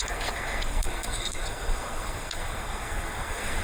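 Small sharp clicks and taps of a tiny ND filter being pried off and snapped onto the lens of a DJI Osmo Pocket 3. There are a handful of clicks, scattered over the first three seconds.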